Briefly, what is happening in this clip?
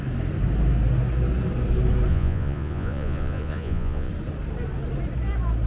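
Busy city street.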